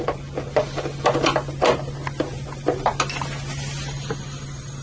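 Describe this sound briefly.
Screws being driven with a screwdriver to fasten the front cover onto an Eaton Series NRX circuit breaker.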